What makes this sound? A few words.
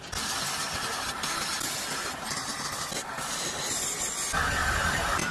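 power hammer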